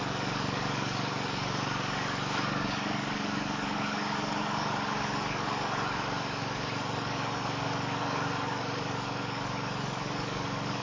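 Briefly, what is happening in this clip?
Riding lawn mower's small engine running steadily.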